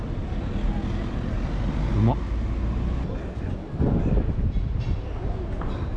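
City street ambience: a steady low rumble of road traffic with voices of people around, one louder voice about three and a half seconds in.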